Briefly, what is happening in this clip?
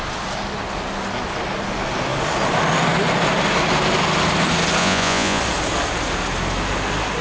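A heavy road vehicle passing in street traffic.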